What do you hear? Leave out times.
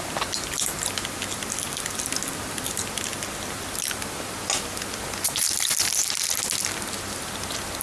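Close-miked eating sounds: chewing and mouth clicks from biting into a soft steamed pork bun (siopao asado).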